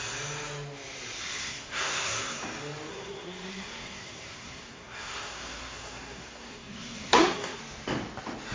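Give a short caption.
Loud, heavy breathing from the man being massaged.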